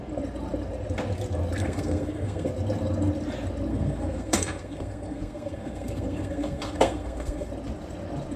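Steady sound of running water, with a sharp knock about four and a half seconds in and another about seven seconds in.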